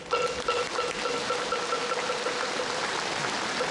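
A large audience applauding, with a steady tone held beneath the clapping.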